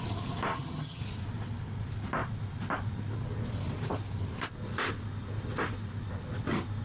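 Kitchen knife cutting peeled bottle gourd (upo) into chunks on a plastic cutting board: about eight sharp, irregular taps as the blade goes through and strikes the board.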